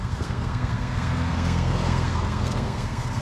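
A motor vehicle's engine running close by, a low rumble that grows louder near the end.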